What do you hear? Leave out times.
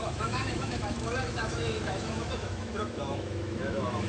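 A motor vehicle engine running steadily in the street, a low hum under people talking.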